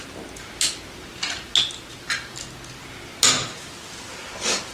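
About half a dozen light, separate clicks and taps from small parts being handled and hooked back onto a 3D printer, the loudest a sharp click about three and a half seconds in.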